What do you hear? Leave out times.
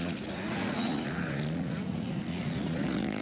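Motocross dirt-bike engines running hard on the track.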